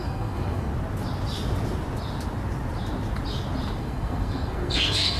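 Parakeets chirping in short, high notes about twice a second, with one louder, harsher call a little after four and a half seconds in, over a steady low background murmur.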